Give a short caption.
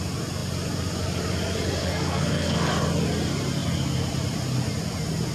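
Engines of passing motor vehicles.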